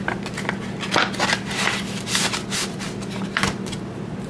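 Paper banknotes being counted by hand: a string of crisp flicks and rustles as bills are peeled off a stack, with sharp snaps about a second in and again past three and a half seconds.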